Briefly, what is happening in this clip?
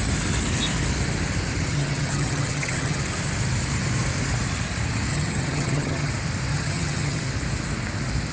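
Dense motorcycle and car traffic, the engines idling and creeping forward with a steady low rumble.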